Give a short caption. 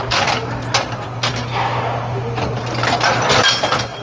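Automated manju-baking machine at work.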